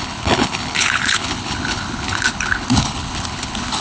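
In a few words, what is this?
tarantula feeding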